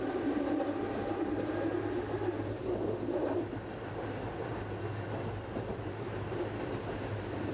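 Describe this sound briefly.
Konstal 13N tram running, heard from inside the car. A whine from the motors and gearing rises steadily in pitch as the tram picks up speed.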